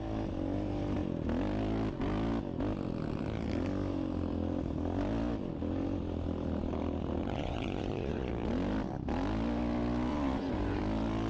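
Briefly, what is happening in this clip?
Yamaha Raptor 700R sport quad's single-cylinder engine, through an aftermarket Monster exhaust, revving hard and easing off again and again as it is ridden over sand, its pitch climbing and dropping with the throttle and gear changes.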